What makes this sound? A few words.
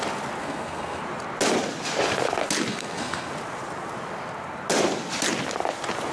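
fireworks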